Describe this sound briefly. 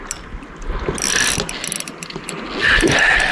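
Spinning fishing reel being cranked to retrieve line.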